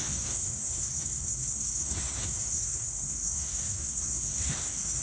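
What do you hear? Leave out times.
Steady high-pitched insect chorus, with a few faint rustles and scrapes as a Komodo dragon tugs at a wild boar carcass in the leaf litter.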